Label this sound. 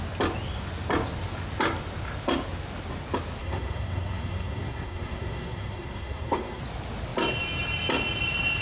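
knocks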